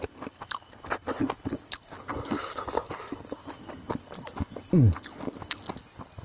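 Chewing and crunching of crispy fried grasshoppers with rice, a steady scatter of small crunches and mouth clicks. About four and a half seconds in, a short low falling hum from the eater.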